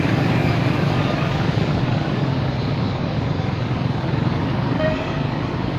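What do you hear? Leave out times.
Steady road traffic noise, a continuous rumble with no break.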